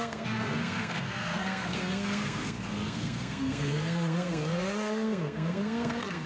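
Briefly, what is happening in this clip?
Rally car engines driven hard, their pitch sweeping up and down again and again through revs, gear changes and lifts: mostly a Mitsubishi Lancer Evolution X.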